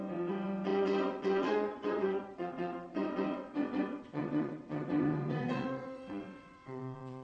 berlin, am zeughaus: zeughauskino - the city, the country & me: cinema of the german historical museum
eunice martins accompanies the silent film "lieb vaterland, magst ruhig sein" (1914) on the piano
the city, the country & me: january 30, 2014